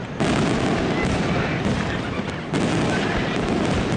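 Aerial firework shells bursting in rapid succession, with dense popping and rumbling throughout. A fresh loud barrage starts about half a second in and another just under three seconds in.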